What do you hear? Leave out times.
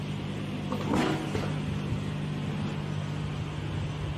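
Connector-pin crimping machine with a vibratory feeding bowl running: a steady hum.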